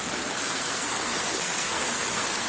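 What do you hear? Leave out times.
Shallow stream running over rocks and stones: a steady, even rush of water.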